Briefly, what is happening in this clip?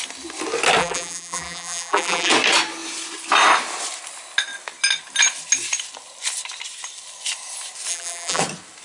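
Metal tools and pipe fittings clinking and clanking against each other in an irregular series of knocks and scrapes, a few with a short metallic ring, during plumbing work on a cast iron radiator.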